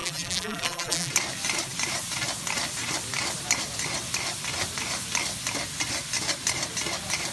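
Flat metal spatula rapidly scraping and stirring chicken in sauce around a metal wok, several scrapes a second starting about a second in, over a steady sizzle of frying.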